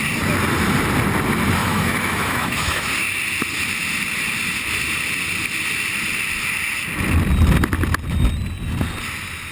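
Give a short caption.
Wind rushing over the camera microphone of a skydiver descending under a parachute canopy.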